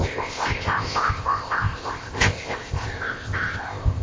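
Rhesus macaque biting and chewing a ripe papaya, a run of short wet chewing sounds about four a second, with a sharp click a little past halfway.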